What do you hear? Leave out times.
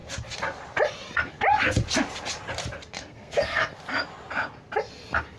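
Old Samoyed dog crying out during a seizure caused by a brain tumour: an irregular string of short whimpering yelps that rise and fall in pitch, with clicks and rustling in between as she moves.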